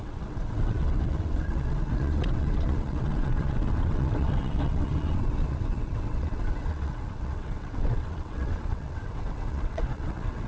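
Car driving, heard from inside the cabin: a steady low rumble of engine and tyres on a slushy road, with one sharp click about two seconds in.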